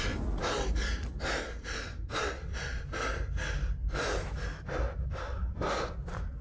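A man panting hard, about two quick breaths a second, over a steady low rumble.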